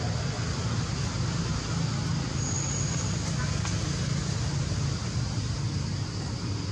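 Steady outdoor background noise: a constant low rumble under a steady high-pitched drone, with a brief high chirp about three seconds in.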